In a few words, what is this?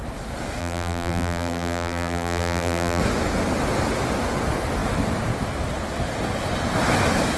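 ocean waves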